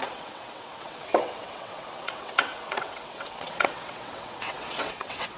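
Irregular light clicks and metallic taps of an 8 mm socket driver working loose the screws of the chopper screen on a Kohler engine's flywheel fan, about eight in all, over a steady high-pitched tone.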